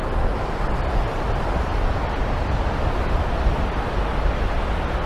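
Steady wind and surf noise, with wind buffeting the microphone in an uneven low rumble.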